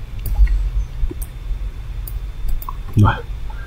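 A few faint, scattered computer mouse clicks, with a brief murmur from a voice about three seconds in.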